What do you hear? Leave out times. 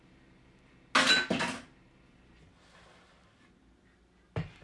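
Kitchen utensils and dishes clattering on a wooden table.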